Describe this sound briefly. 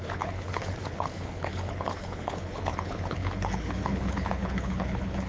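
Several horses walking on asphalt, hooves clip-clopping in a steady, overlapping rhythm.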